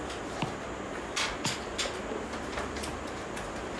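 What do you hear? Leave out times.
Irregular light taps and clicks, about ten of them, over a steady room hiss.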